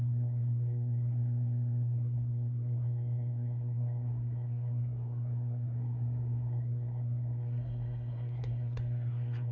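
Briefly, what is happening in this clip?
A steady, low mechanical hum that holds one pitch throughout, with a few faint scattered clicks and taps.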